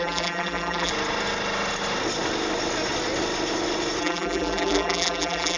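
Crane-hung vibratory pile-driving hammer running steadily as it works a steel pile, a dense mechanical buzz with no separate blows. Its tone shifts a little about two seconds in.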